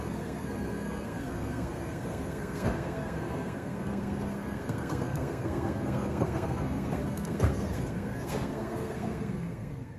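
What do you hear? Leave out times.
Diesel engine of an Autocar ACX rear-loader garbage truck with a McNeilus body, running and revving up and down as the hydraulic packer cycles.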